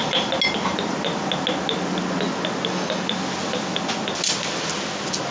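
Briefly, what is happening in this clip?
Oil pouring from a bottle with a pour spout into a glass jar of chopped garlic.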